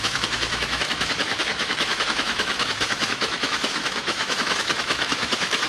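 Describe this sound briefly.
A McDonald's Shake Shake fries paper bag shaken hard and fast, the fries and seasoning rattling inside the crinkling paper in a rapid, even rhythm.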